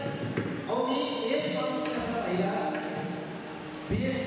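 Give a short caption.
A man's voice over a microphone and PA, speaking in a drawn-out, half-sung delivery with long held notes.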